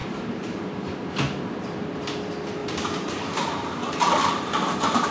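Steel fish tape and taped-on cables being pulled by hand through a 1-inch conduit: scattered scrapes and clicks that grow busier and louder about halfway through.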